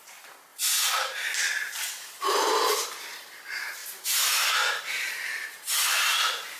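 A man breathing hard from exertion during a kettlebell workout: five loud, noisy breaths about one and a half seconds apart, the strongest about two and a half seconds in.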